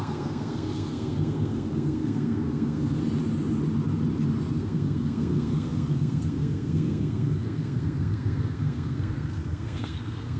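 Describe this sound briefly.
PESA Twist low-floor tram running along its tracks toward the listener.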